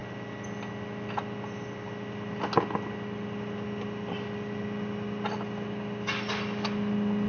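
A steady motor hum with a few light clicks and clinks over it; at the very end the hum swells and starts to wind down, falling in pitch.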